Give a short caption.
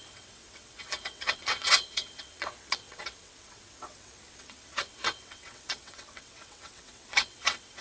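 Irregular small metal clicks and ticks, coming in clusters with short pauses, as a nut is run onto a bolt by hand in a metal purlin hanger clamped on galvanized greenhouse tubing.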